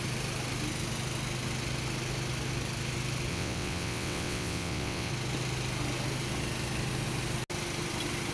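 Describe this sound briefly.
A small engine running steadily at constant speed.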